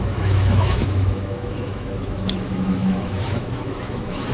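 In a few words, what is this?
handling noise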